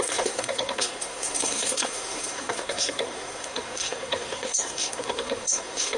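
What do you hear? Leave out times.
Metal link bracelet and case of a Weide LED sport watch rattling and clicking as it is turned in the hand, with sharp clicks from its side push-buttons being pressed.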